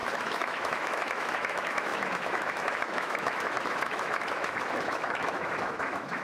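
Audience applauding, a dense patter of many hands clapping that starts all at once and begins to die down near the end.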